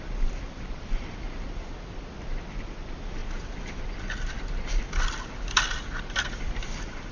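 Footsteps crunching and crackling through dry bamboo leaf litter, a cluster of steps in the second half, over a steady low rumble on the microphone.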